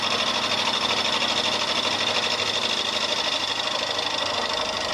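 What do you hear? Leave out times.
End mill in a milling machine cutting a cast iron part clamped in a vise: a loud, fast, steady buzzing cut that eases off and picks up again a few times as the cutter goes in and out of the metal. It is cutting cleanly without bad chatter, which the machinist calls 'doesn't sound too bad'.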